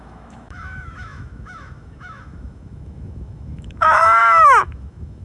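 A crow cawing: a few faint calls in the first couple of seconds, then one loud, drawn-out caw about four seconds in that falls in pitch at its end.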